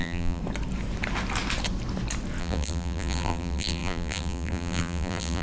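A person biting into and chewing a mouthful of burger, with irregular sharp mouth clicks several times a second.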